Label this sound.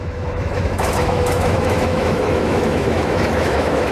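train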